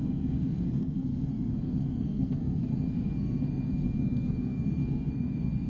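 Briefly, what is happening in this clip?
Steady low rumble of cabin noise inside an Airbus A340-600 in flight, from its four Rolls-Royce Trent 500 engines and the airflow over the fuselage, with a thin steady high whine above it.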